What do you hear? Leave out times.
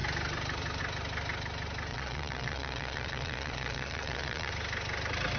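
Kubota tractor's diesel engine running steadily while pulling a tree stump on a chain.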